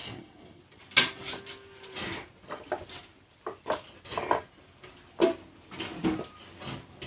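Steel milk pot knocking and clanking as it is handled and set down under a cow, the loudest knock about a second in ringing briefly. Then a run of short irregular knocks and clicks as hand-milking into the pot begins.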